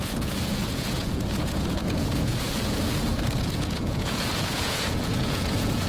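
Heavy rain drumming on a moving car's roof and windshield, over the steady rumble of tyres on a wet highway, briefly heavier about four seconds in.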